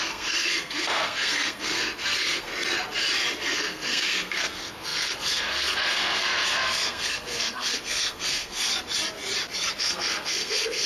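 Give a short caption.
A hedge shear blade being stroked back and forth on a wet whetstone.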